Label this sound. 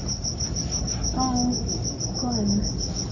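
chirping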